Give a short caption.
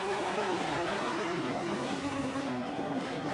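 A pack of race trucks' engines running hard together as they race, a loud steady engine drone.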